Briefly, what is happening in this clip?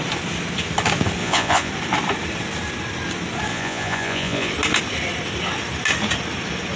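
Hands tossing shredded green papaya and carrot in a stainless steel tray.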